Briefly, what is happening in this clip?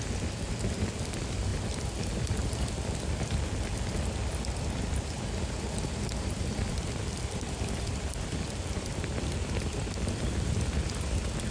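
Wood campfire burning, with sparse small crackles and pops over a steady low rumble.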